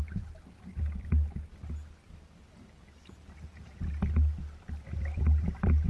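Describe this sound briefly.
Small waves slapping against a sailing kayak's hull.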